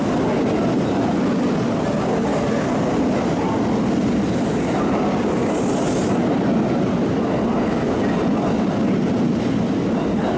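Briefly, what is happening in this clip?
Red-and-white electric commuter train moving along an underground station platform: steady wheel-on-rail and running noise, echoing in the station.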